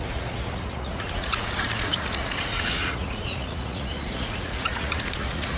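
Outdoor lakeside ambience with occasional short bird chirps over a steady low hum, and two stretches of rustling from handling a spinning rod and reel.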